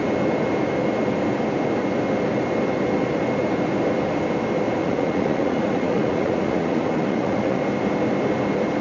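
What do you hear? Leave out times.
Steady cabin noise of an Airbus A318 airliner descending on approach, heard from a window seat beside the wing: a dense, even rush of jet engine and airflow noise with a thin, steady high whine on top.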